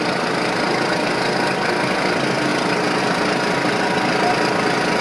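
A vehicle engine running steadily under a constant hiss.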